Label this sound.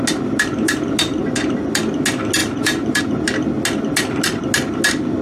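hammer on anvil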